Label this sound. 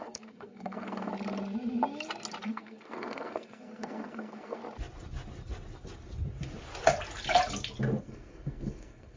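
knife sharpening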